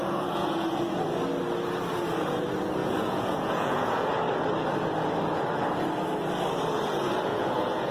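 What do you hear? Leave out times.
A pack of winged sprint cars racing on a dirt oval, several engines running at once at high revs, their pitch rising and falling in overlapping waves as the cars circle the track.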